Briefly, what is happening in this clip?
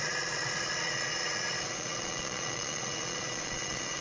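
Air compressor running with a steady hum.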